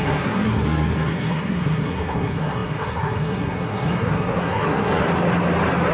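A steady low mechanical hum, stronger near the start and again near the end, with a few faint, short, high calls in the middle.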